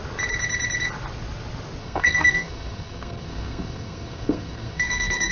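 Voltage tester beeping with a steady high tone, three times, the last beep running on at the end, as it is held to the upper part of a breaker panel: the sign that those parts above the breaker are still live.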